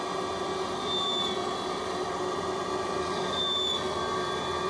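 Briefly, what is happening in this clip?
CNC lathe running with a steady whine of several held tones while a grooving tool cuts into a spinning metal shaft held between chuck and tailstock centre.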